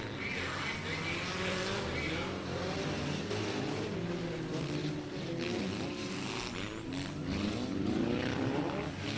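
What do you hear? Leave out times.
Several racing cars' engines running and revving together, their pitch rising and falling with the throttle.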